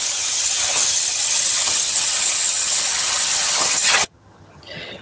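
Hypertherm Powermax45 air plasma cutter hissing steadily as its torch cuts through rusted sheet-metal floor pan. The hiss stops abruptly about four seconds in.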